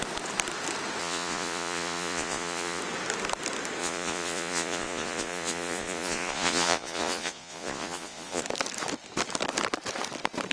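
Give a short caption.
Steady hiss of rain and rushing floodwater in a flooded desert wash.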